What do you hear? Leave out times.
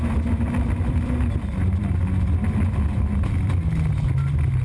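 Renault Clio rally car's four-cylinder engine heard from inside the cabin, pulling hard at high revs.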